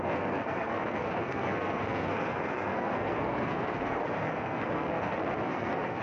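Steady rush of wind buffeting the microphone on a moving motorcycle, with road and engine noise beneath it.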